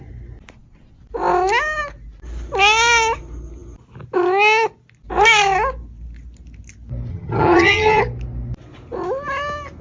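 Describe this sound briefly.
A cat meowing repeatedly.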